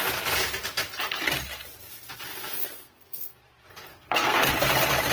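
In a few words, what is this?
coins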